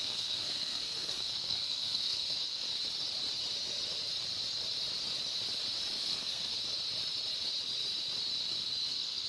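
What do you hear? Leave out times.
Handheld electric stone saw cutting through a granite slab, a steady high-pitched whine.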